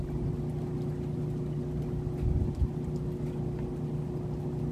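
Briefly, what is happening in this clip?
Steady mechanical hum, a motor or pump running at one even pitch, over a faint hiss of rain.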